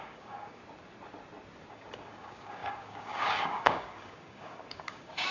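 Handling noise from a Canon Prima Sol plastic compact film camera: a scatter of small plastic clicks and rubbing as it is turned over in the hands, with the sharpest click a little under four seconds in and a brief rasping burst near the end.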